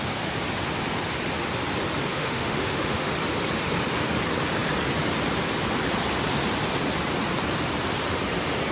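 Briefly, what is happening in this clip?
White water of a rocky forest stream rushing over boulders and a small waterfall.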